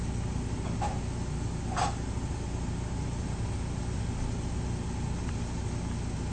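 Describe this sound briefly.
Steady low background hum.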